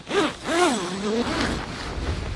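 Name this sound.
zipper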